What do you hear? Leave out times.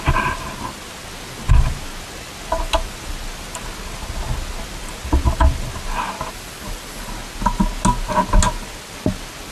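Small parts being fitted onto a vintage Tonka fire truck's metal body: irregular light clicks, taps and knocks as pieces are pressed into place and handled.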